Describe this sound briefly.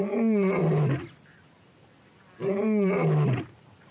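Adult male African lion roaring.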